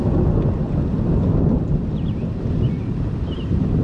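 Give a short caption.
Rolling thunder.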